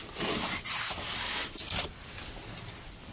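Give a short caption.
Cardboard shipping box being handled and opened by hand.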